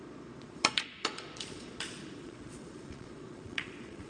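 Snooker shot on the black: a sharp click of the cue tip on the cue ball, then a crisp clack of the cue ball hitting the black, followed by softer knocks as the black drops into the pocket. One more lone click comes near the end.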